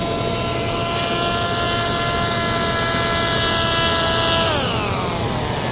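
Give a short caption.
The electric motor and propeller of a foamboard RC delta plane on a 3S battery, making a steady whine.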